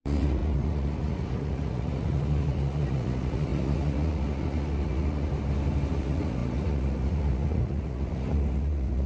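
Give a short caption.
River ferry's engine running with a steady low hum and wind buffeting the microphone.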